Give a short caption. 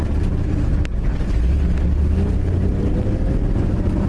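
1974 Ford F250 pickup's engine running steadily as the truck drives at town speed, with tyre and road noise; it is running well after its cold start.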